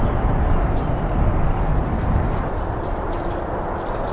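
Outdoor ambience: wind on the microphone makes a steady low rumbling hiss, easing slightly about three seconds in. Scattered short, high bird chirps sound over it.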